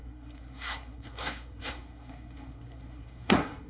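Paper label being peeled off a cardboard tube of refrigerated crescent dough, in a few soft tearing swishes, then a sharp pop near the end as the pressurised tube bursts open along its seam.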